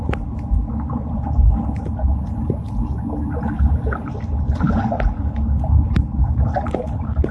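Swimming-pool water heard with the microphone submerged: a dull, steady rumble with scattered small clicks and ticks from bubbles and water movement.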